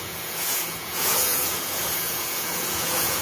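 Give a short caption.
Pressure washer running, its water jet hissing steadily against styrofoam hydroponic panels as it strips off grime and algae, with a few swells and dips in loudness as the spray moves.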